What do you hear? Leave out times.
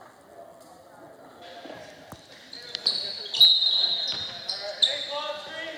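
Basketball being dribbled on a hardwood gym floor during a game, with players' and spectators' voices.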